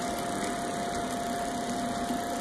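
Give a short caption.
An O scale model of a Reading class I8 2-8-0 steam locomotive running along two-rail track: a steady whir of its motor and gearing with the wheels rolling on the rails, over a constant thin whine.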